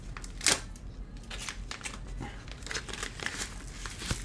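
Yellow paper envelope crinkling and rustling as hands open it and slide a part out, in short irregular crackles, the loudest about two-thirds of a second in.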